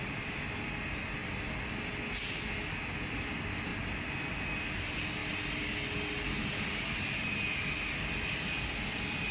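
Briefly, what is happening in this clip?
Steady hum and whine of an ABS plastic sheet extrusion line running, with several held tones.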